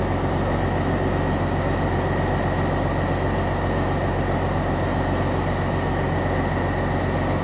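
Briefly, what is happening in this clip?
Diesel engine of a DR1A diesel multiple unit idling steadily while the train stands, a constant low drone with a steady high-pitched whine on top.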